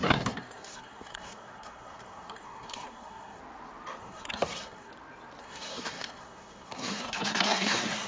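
Wooden hood of a longcase clock being handled, with its glass door swinging: irregular knocks and rubbing, a loud clatter just after the start and a longer rush of handling noise near the end. A faint whine rises and falls in the background during the first half.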